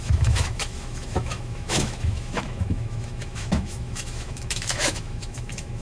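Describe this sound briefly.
Trading card packs being taken out of a cardboard hobby box and handled on a tabletop: scattered taps, rustles and short scrapes, with a pack torn open and its cards laid down. A low steady hum runs underneath.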